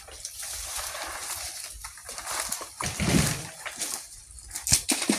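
Dry fallen coconut fronds rustling and crackling as harvested green coconuts are handled on the ground, with a few knocks.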